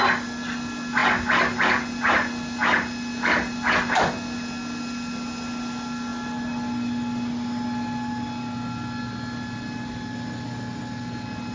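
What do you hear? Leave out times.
Stepper motors turning lead screws to drive a DIY CNC router's gantry along its Y axis.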